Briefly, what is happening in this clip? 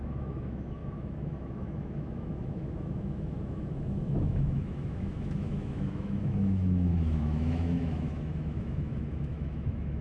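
A car driving along a road: steady engine and road rumble.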